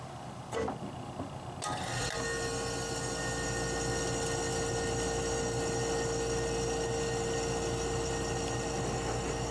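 Reciprocating compressor of an Excellence ERT-235 R12 mini refrigerator starting up: two sharp clicks about two seconds in as it is switched on, then a steady hum with a clear tone as the compressor runs.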